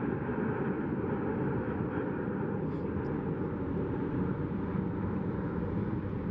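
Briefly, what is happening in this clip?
Twin jet engines of an Airbus A321 airliner at takeoff-climb power, a loud steady roar as the aircraft climbs away.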